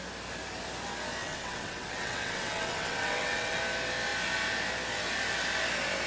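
Wexxar BEL 450 case sealing machine running: a steady motor whirr with several held tones, growing a little louder about one and a half seconds in and cutting off suddenly near the end.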